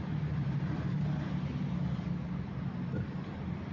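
Steady background noise from the recording: a low hum with an even hiss over it, and no distinct event.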